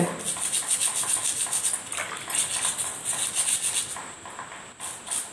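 A brush scrubbing feet and toenails in quick back-and-forth strokes, about five a second, with a short pause about four seconds in.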